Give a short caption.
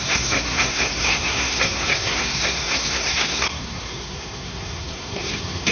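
Noodles being stir-fried in a wok: steady sizzling with the scrape and clatter of a metal spatula against the pan.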